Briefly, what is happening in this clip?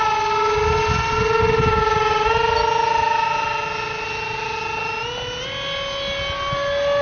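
Twin 64 mm electric ducted fans of a Dynam A-10 RC jet whining in flight.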